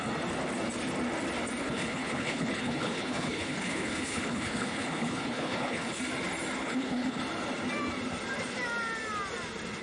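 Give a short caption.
MÁV V43 electric locomotive hauling passenger coaches past at close range.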